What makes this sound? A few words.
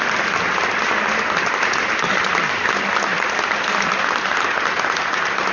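audience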